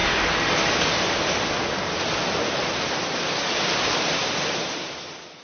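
Rushing water as a steady hiss, fading out near the end.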